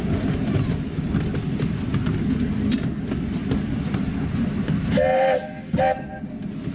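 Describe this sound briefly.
Miniature steam locomotive on 7¼-inch gauge track running steadily, with a continuous rumble and fine clicking of the wheels on the rails.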